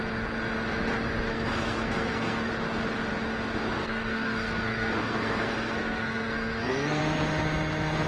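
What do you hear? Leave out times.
Skywalker 1900 RC plane's electric motor and propeller whining steadily over a rush of wind noise.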